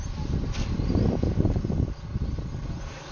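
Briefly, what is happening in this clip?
Electric RC short-course trucks racing on a dirt track: several high motor whines gliding up and down in pitch as the trucks accelerate and brake, with a few sharp knocks.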